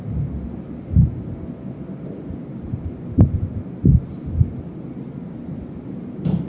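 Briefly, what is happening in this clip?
A marker working on a whiteboard: a few dull, low knocks as it is pressed and tapped against the board.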